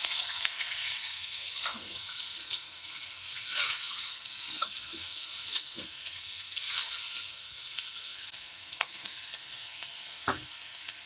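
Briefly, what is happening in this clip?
Shredded cabbage and carrot sizzling in a hot oiled wok.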